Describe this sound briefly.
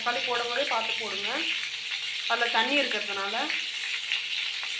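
Whole tomatoes frying in hot oil in a pan, a steady sizzle throughout.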